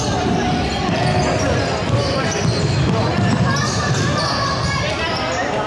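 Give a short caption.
Basketball game in an echoing sports hall: players' voices calling out over one another while the ball bounces on the wooden court.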